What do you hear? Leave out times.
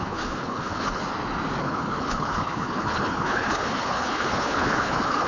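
Rushing water of a moorland burn running high, too deep to ford, growing steadily louder as it is approached.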